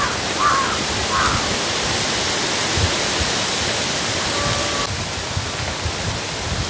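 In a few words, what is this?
ambience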